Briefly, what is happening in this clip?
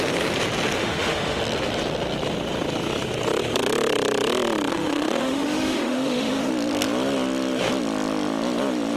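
Off-road motorcycle engine running hard, its pitch rising and falling again and again as the throttle is opened and closed over rough ground.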